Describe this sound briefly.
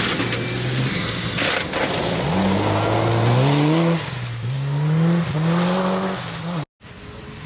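Rally cars passing one after another on a loose gravel forest stage, with cut breaks between passes. Each engine revs hard, its note climbing and dropping repeatedly through quick gear changes over the hiss of tyres and thrown gravel.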